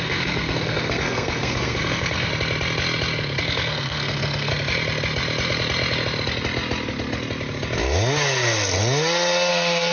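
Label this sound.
chainsaw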